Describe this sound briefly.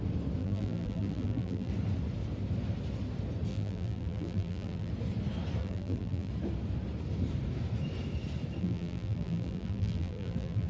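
Freight train of tank cars and covered hoppers rolling past: a steady low rumble of steel wheels on rail, broken by several loud clanks and a few short high wheel squeals.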